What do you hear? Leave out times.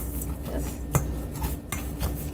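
Pastry blender cutting butter into rolled oats and brown sugar in a stainless steel bowl: its metal blades scrape and click against the bowl at irregular intervals.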